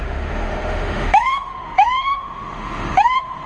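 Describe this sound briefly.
Fire truck siren.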